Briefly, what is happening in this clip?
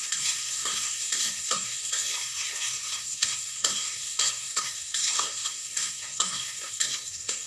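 Diced vegetables sizzling in hot oil in a stainless steel wok.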